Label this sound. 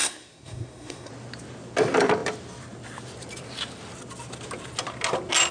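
power tool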